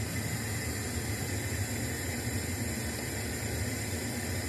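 Steady hiss with a low rumble from a steel pot of milk tea heating on a gas stove, just coming up to the boil.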